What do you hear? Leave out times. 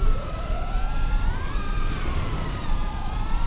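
FPV quadcopter's brushless motors whining, the pitch swooping up and down as the throttle changes, with sudden jumps where the flight clips are cut together.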